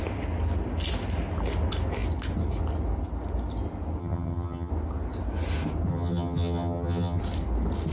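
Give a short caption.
Fingers mixing and squeezing wet rice and mashed dal on a steel plate: soft squelching and dripping with small scattered clicks, over a steady low hum.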